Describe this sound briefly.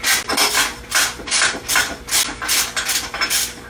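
Hand tools working metal on a Ford 351 Cleveland V8's front accessory drive while the V-belt brackets and pulleys are unbolted. Scattered clinks and knocks come first.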